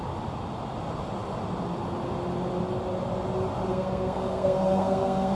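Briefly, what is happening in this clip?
City street traffic: motor vehicles running past in a steady wash of engine and tyre noise.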